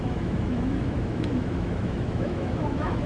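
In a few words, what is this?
background noise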